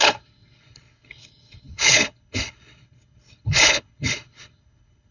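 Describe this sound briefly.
Short rubbing, scraping strokes of thread and a plastic burnishing tool worked over a thread wrap and snake-skin inlay on a fishing rod blank.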